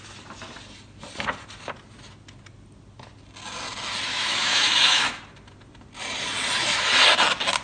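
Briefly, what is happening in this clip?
A sharp Damascus-steel folding knife blade slicing through paper.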